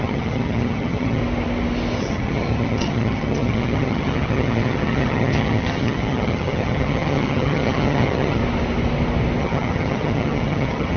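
A steady mechanical hum with a constant low tone, with a few faint clicks and smacks of hand-eating and chewing.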